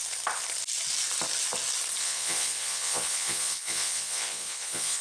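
Diced ham, carrot, corn and green peas sizzling in hot oil in a nonstick wok, stirred with a wooden spatula, whose strokes against the pan give short scrapes and knocks about twice a second over the steady sizzle.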